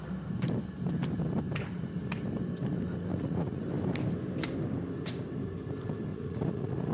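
A steady low rumble with sharp clicks or ticks, irregular but roughly twice a second.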